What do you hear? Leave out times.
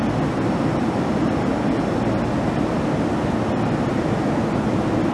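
JR East E231 series 800-subseries electric commuter train pulling away from the platform.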